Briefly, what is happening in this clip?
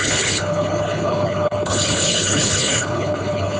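Electric motor of a lapidary wheel running with a steady hum, while a quartz stone on a dop stick is pressed against the spinning disc again and again.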